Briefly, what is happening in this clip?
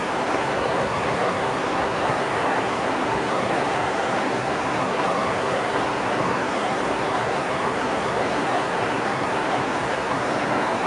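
River rapids rushing over rocks: a steady noise of white water.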